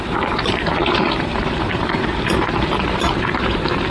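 A pot of water boiling with instant noodles in it, stirred with a fork; small, irregular clicks of the fork against the stainless steel pot over the steady bubbling.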